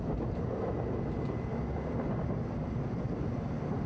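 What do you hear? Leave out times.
N700 series Shinkansen running at speed, heard from inside the passenger car: a steady low rumble of running noise.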